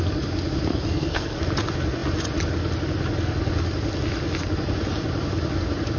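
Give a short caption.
A steady, low engine-like hum, such as a motor vehicle idling.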